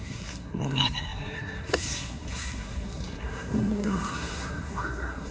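Tabby-and-white stray cat meowing once, a high meow about half a second in that falls slightly in pitch and lasts under a second. A sharp click follows just after.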